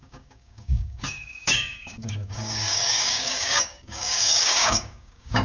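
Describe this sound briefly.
Scratchy rubbing strokes of a marker drawn along a steel ruler on a wooden cabinet panel.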